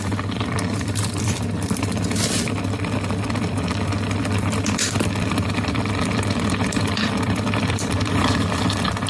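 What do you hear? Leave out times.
Creamy sauce simmering in a nonstick frying pan on an induction cooktop over a steady low hum. Scattered sharp clicks and taps come from a spoon, a sauce bottle and tongs against the pan.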